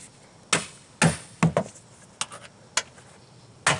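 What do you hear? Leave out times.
Hammer driving nails to fasten a metal roof shingle: about ten sharp separate blows in irregular clusters, a few quick strikes at a time.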